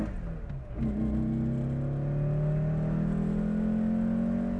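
Car engine accelerating hard: a gear change about a quarter second in, then the revs climb steadily through the next gear.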